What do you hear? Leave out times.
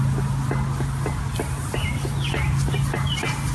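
Birds chirping in short scattered bursts over a low, steady background rumble, with occasional faint knocks.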